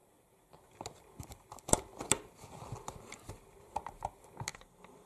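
Model train rolling stock running close past, its wheels giving a string of irregular light clicks and rattles over the track, with two sharper knocks about one and a half seconds in.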